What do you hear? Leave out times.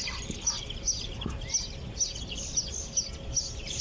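Birds chirping.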